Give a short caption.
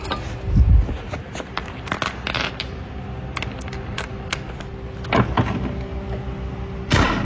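Metal clinks and knocks from an impact wrench and socket being worked onto the upper bolts of a rear shock mount.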